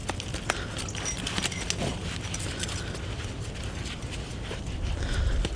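Steel 220 body-grip trap and its chain clinking and rattling in gloved hands as a spring is squeezed by hand to set it: a run of faint, scattered metal clicks.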